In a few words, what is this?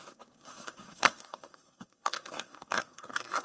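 plastic packaging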